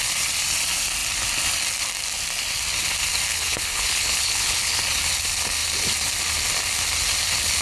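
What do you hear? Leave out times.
Wolffish steak and garlic cloves sizzling in oil in a pan over a campfire: a steady frying hiss with a few faint pops.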